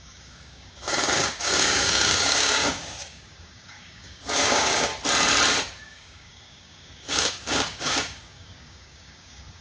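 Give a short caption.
Tool work on 2x4 lumber in bursts.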